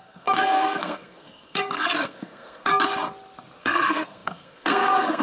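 A cooking spoon scraping and knocking around a metal pot while a dry beef and tender-jackfruit fry is stirred. There are about five strokes a little over a second apart, and the pot rings briefly after each.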